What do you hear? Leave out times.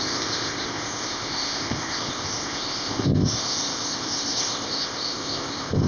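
Outdoor ambience with a steady background hiss and distant birds chirping. A few short low thumps stand out.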